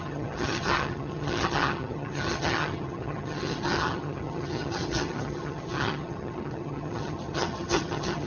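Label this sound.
knife cutting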